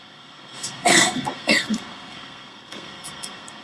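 A person coughing: a couple of short coughs about a second in, and another just before the end.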